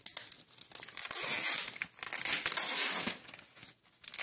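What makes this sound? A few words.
plastic wrap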